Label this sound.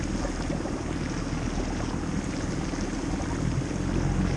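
outboard motor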